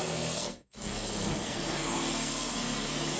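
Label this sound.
drill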